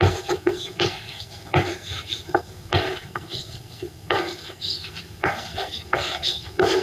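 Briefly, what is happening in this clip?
Chalk writing on a chalkboard: an irregular run of short taps and scratches as letters are formed, with brief pauses between words.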